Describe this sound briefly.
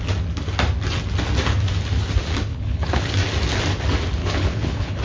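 Black plastic mailer bag crinkling and rustling as it is torn open and handled.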